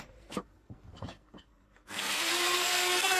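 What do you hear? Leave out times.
A few light knocks and taps.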